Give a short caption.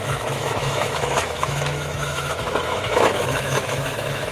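Garbage disposal running steadily, its motor humming under a rough grinding noise as it blends a fruit smoothie mixture fed in through a hose.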